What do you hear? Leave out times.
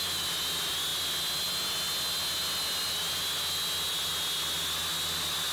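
FPV quadcopter's electric motors and propellers heard from the onboard camera: a loud, steady high whine that wavers slightly in pitch with throttle, over a dense rush of prop and air noise.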